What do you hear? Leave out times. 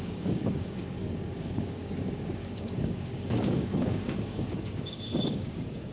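Engine and road noise of a moving vehicle in city traffic.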